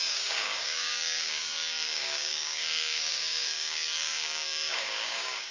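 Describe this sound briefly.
Handheld electric hair clippers running with a steady buzz as they are run through hair on the side and top of the head.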